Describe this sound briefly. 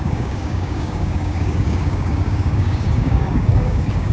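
Heavy road traffic.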